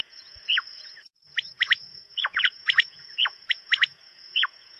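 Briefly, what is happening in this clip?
Common quail calling over and over: quick runs of short, sharp, high clipped notes, many led by soft low notes, with a steady high-pitched whine behind them.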